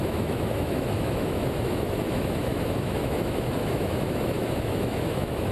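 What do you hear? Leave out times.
2004 Mini Cooper S driven at speed: a steady, loud rush of wind and road noise with the car's engine mixed in, no distinct gear changes or events.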